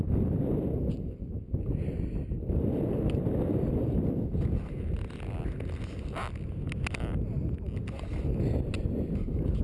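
Wind noise on a body-worn camera's microphone during a downhill telemark ski run, mixed with skis scraping over packed snow. A few sharp knocks come about six and a half seconds in.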